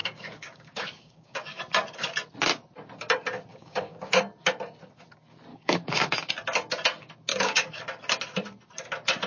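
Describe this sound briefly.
Hand tools working on metal.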